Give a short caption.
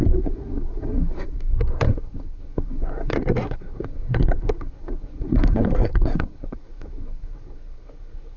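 Muffled underwater noise from a camera held below the surface: water rushing and knocking against it in loud, irregular surges.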